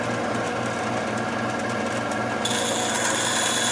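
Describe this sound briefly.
A 9-inch benchtop band saw running steadily with a fluttering hum.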